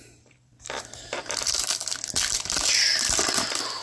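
Foil wrapper of a Topps WWE NXT trading-card pack crinkling and tearing as it is opened by hand. It starts about a second in as a dense run of crinkles and small clicks.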